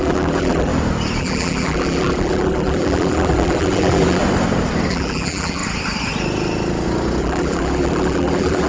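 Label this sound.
go-kart engine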